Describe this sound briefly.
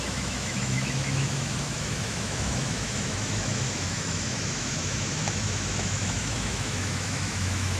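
Steady outdoor background noise: an even hiss with a low hum underneath that swells a couple of times.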